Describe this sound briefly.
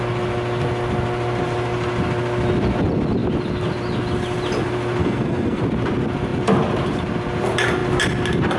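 Front-loader garbage truck's diesel engine idling steadily.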